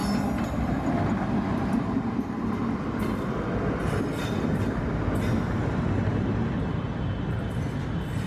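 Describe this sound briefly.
A single diesel locomotive running light passes close by, its engine giving a steady low drone with brief high squeals from the wheels on the rails.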